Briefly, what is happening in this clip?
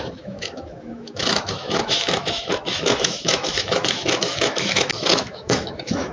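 Scissors snipping through brown pattern paper: a few scattered clicks and paper rustles.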